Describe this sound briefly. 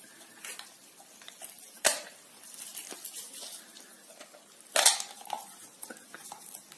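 Plastic clicks and clacks from a round self-inking stamp being handled to release its ink pad for re-inking.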